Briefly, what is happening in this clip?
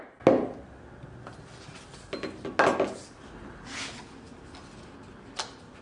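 Workbench handling sounds.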